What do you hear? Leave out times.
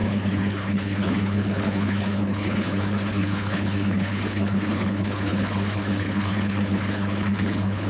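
Louët electric drum carder running.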